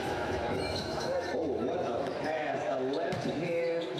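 Basketball being dribbled on a hardwood gym floor, with voices running through it.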